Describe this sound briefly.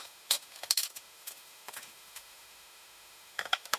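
Irregular sharp clicks and metallic knocks of hand-tool carpentry work on a wooden exterior wall.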